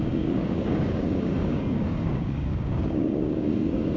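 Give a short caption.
ATV engine running steadily under way, heard loud and rough on the onboard camera.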